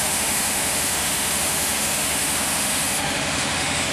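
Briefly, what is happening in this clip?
Band sawmill running with its blade cutting lengthwise through a log: a steady machine drone with a high hiss over it.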